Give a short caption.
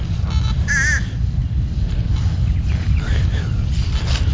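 Nokta Makro Simplex metal detector in field mode sounding a few short, scattered target beeps as the coil is swept over grass, low signals of the kind it gives for foil and scrap aluminium. A steady low rumble runs underneath.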